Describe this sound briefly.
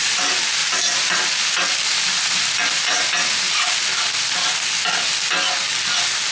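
Food sizzling as it fries in an oiled pan, with a utensil clicking and scraping against the pan as it is stirred.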